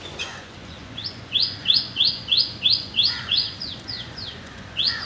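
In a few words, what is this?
bird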